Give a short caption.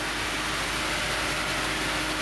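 Sawmill log band saw running with a steady hum while it saws a cinnamon (nikkei) log on the carriage.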